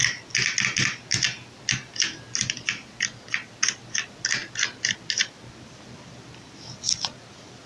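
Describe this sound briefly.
Keys of a 16-key calculator-style matrix keypad being pressed and released with sharp clicks.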